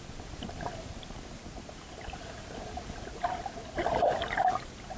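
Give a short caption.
Underwater sound picked up through a waterproof camera housing: faint scattered clicks and crackles.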